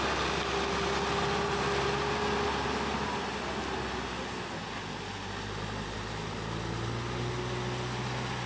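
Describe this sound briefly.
Kubota tractor's diesel engine running steadily as it drags an implement through a flooded rice paddy.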